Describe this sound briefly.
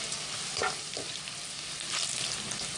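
Sliced onions and whole spices sizzling in hot vegetable oil in a wok, stirred with a wooden spatula. A steady hiss.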